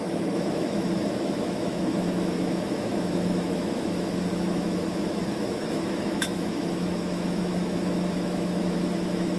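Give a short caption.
Steady drone of a regional airliner's engines and cabin air system heard inside the cabin while it taxis.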